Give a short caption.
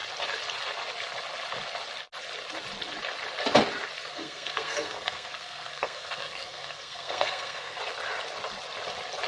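Chicken pieces sizzling as they fry in oil in a nonstick pot while they are turned over with silicone tongs. A few knocks of the tongs against the pan sound over the sizzle.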